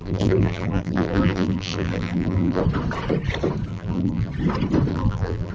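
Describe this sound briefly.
Wind buffeting the microphone over water slapping against a small boat's hull, rising and falling in gusty surges, with scattered short knocks.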